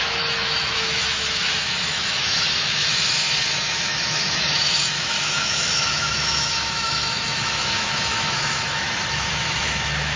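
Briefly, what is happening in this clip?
Bombardier CRJ regional jet's twin rear-mounted turbofans on landing: loud, steady jet engine noise.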